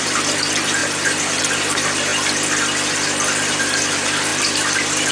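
Aquarium water circulating, a steady trickling and splashing with faint scattered drips, over a constant low hum from the tank's pump or filter.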